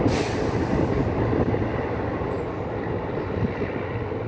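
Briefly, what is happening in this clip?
Two-car Hitachi RHN diesel multiple unit pulling out and passing close by.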